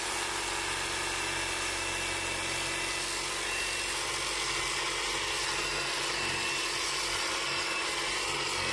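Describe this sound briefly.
Handheld power saw with an oscillating blade, running steadily with a high whine as it cuts through the plastic water supply pipe to remove a cracked shut-off valve.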